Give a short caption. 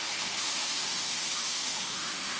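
Spotted knifejaw heads and fillets frying in garlic butter in a hot pan.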